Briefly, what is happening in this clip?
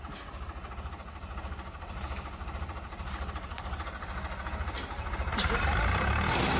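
Swaraj 855 tractor's diesel engine running steadily at low revs.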